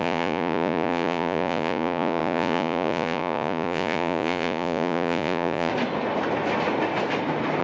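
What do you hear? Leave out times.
Electric-hauled passenger train of air-conditioned coaches passing close across a girder bridge. Its wheels clatter steadily over the rail joints in a rapid run of clicks.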